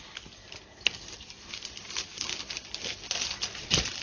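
A dog sniffing at a book held close by, with soft, intermittent rustling and crinkling.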